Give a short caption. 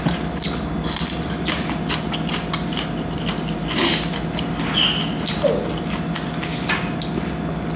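Close-up chewing with sharp crisp crunches of fried pork cracklings (kaep mu) being bitten and eaten.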